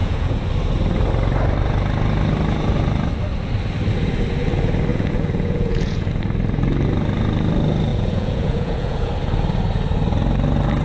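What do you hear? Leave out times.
Racing kart engine heard on board, running hard with its note rising and falling again and again as the kart accelerates and lifts through the corners.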